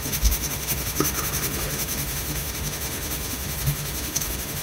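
Watercolour pencil scratching faintly on paper as it shades in colour with rapid small strokes.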